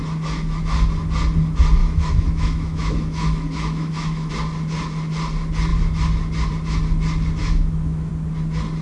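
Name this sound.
food preparation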